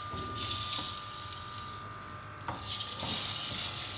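Hot oil sizzling in a frying pan as a tadka of curry leaves, cumin, bay leaf and whole dried red chillies fries, with a few light clicks. The sizzle thins out about two seconds in and picks up again near three seconds.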